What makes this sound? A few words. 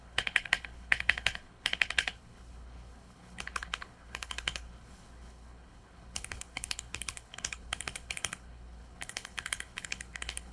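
mechanical keyboard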